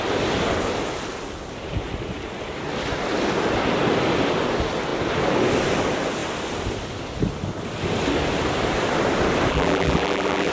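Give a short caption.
Small waves breaking and washing up on a sandy Gulf of Mexico beach.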